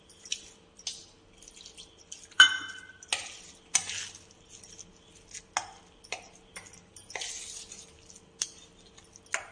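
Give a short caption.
Steel spoon stirring and scraping thick semolina batter in a stainless-steel bowl.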